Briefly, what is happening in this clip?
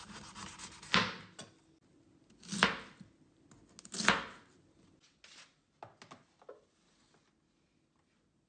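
Chef's knife cutting through an orange and a pineapple on a wooden cutting board: light clicks and scraping of the blade.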